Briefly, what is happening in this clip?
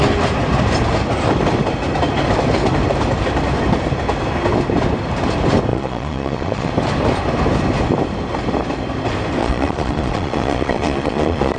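Freight train of flat wagons loaded with empty bauxite containers rolling past at close range: a steady rumble of steel wheels with clickety-clack over the rail joints. A few brief squealing tones from the wheels come and go.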